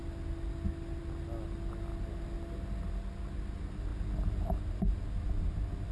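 Underwater ambience picked up by a submerged camera: a steady low rumble with a faint hum over it, and a couple of soft clicks about four and a half seconds in.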